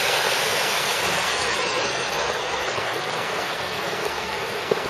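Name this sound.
floodwater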